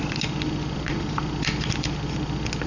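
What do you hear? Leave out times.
Hard plastic parts of a Transformers Abominus combiner toy being handled, giving a handful of light, scattered clicks and taps as a tab is worked into its slot.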